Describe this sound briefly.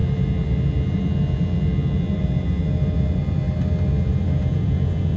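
Jet airliner cabin noise in an Embraer 195, whose two turbofan engines run with a steady, loud low rumble together with the rush of air.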